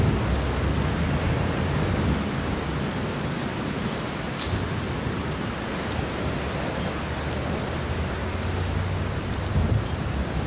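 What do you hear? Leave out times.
Steady rain with low rumbles of thunder rolling through.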